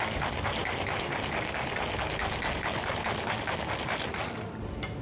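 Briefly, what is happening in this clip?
Ice rattling inside a metal cocktail shaker shaken hard: a few clinks as the shaker is closed.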